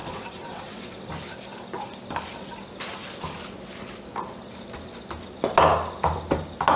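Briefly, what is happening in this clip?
Raw ground beef being mixed and kneaded by hand in a stainless-steel bowl with garlic, sugar and sliced green chillies.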